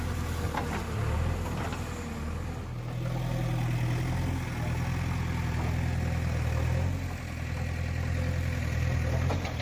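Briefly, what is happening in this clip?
JCB 3DX backhoe loader's diesel engine running under digging load.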